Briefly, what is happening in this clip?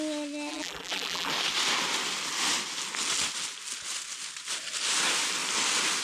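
Dry fallen leaves rustling and crunching in irregular bursts as they are scraped up and gathered by hand.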